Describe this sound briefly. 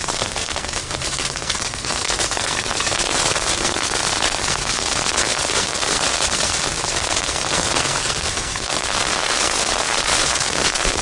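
Rain falling on the nylon rain fly of a Hyke & Byke Zion 2P backpacking tent, heard from inside the sealed tent.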